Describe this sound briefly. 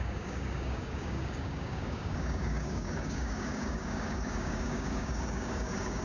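Scania trucks' heavy diesel engines running as they move off at low speed, a deep steady rumble.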